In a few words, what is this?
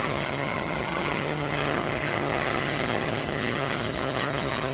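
jet airliner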